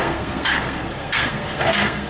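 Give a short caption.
Hammer blows on metal in a steady rhythm.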